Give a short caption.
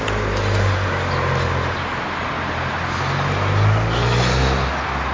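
Road traffic: vehicle engines running low and steady, swelling as cars pass.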